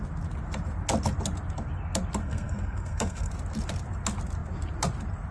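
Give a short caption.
Irregular clicks and light metallic clinks of a screwdriver working the screw terminals of a three-way light switch as wires are fastened, over a steady low background rumble.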